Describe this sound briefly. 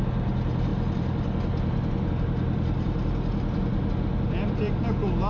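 Boat engine idling steadily.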